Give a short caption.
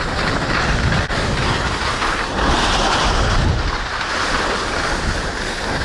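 Wind rushing over the camera microphone while skis hiss and scrape over packed snow on a downhill run.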